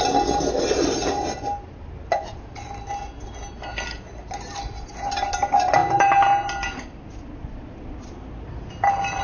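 Stainless steel dog bowl clinking and scraping in three bouts, each with a ringing metallic tone that dies away.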